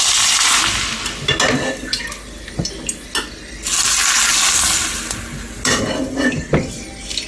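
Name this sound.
sizzling oil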